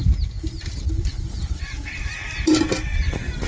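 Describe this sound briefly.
A pot of cooked grain and its liquid poured into a plastic basin.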